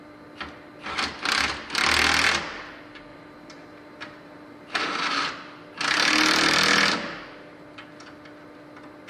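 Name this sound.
impact driver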